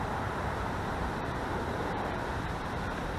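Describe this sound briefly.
Steady outdoor noise with wind buffeting the microphone, low and unbroken.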